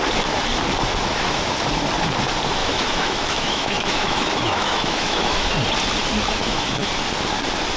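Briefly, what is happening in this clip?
Steady hissing outdoor noise.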